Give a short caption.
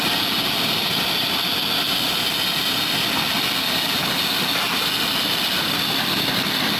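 BR Britannia-class 4-6-2 steam locomotive 70013 Oliver Cromwell working hard with a train, its exhaust chuffing as it approaches.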